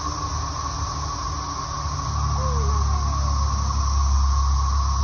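Steady insect drone over a low, even rumble, with a couple of faint short chirps about two seconds in.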